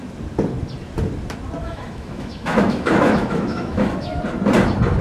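Short high chirps of an olive-backed sunbird, repeated every second or so. Louder people's voices come in from about two and a half seconds in and cover the chirps.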